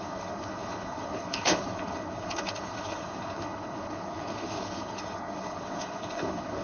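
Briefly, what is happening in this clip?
Inside a TGV Atlantique passenger car: the steady electric hum of the train's traction equipment, several tones held together.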